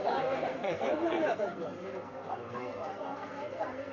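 Several people talking at once: overlapping conversation, loudest in the first second and a half, then quieter background talk.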